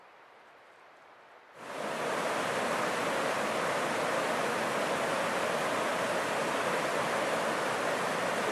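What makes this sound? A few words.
river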